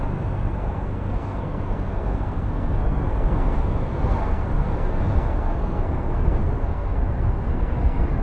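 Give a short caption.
Wind rush and the engine of a Honda Vario 125 single-cylinder scooter while riding along.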